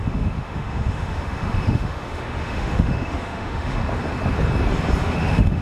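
Steam locomotive No. 60 working steam as it starts to pull its train: heavy, uneven exhaust chuffs from the stack and hissing steam from the open cylinder cocks. The sound is loud and continuous.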